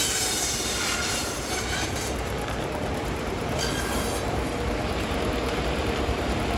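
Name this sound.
circular saw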